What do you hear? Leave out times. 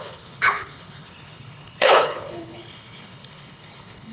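Kitchen knife chopping raw chicken on a wooden block.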